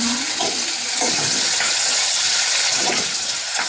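Chopped onions sizzling in hot ghee in a metal kadai, stirred with a steel spatula that scrapes and taps against the pan several times.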